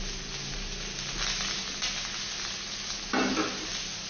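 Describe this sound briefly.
Potato and cauliflower pieces sizzling as they fry in a kadhai, lightly fried by now.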